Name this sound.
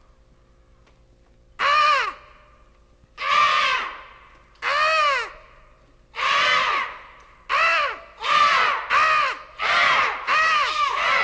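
crow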